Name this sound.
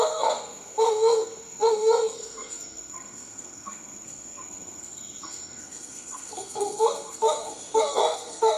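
howler monkey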